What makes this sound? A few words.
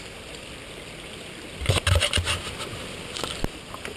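dirt bike engine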